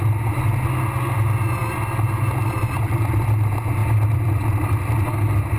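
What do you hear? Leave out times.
Rally car at speed on a dirt and gravel stage, heard from inside the cockpit.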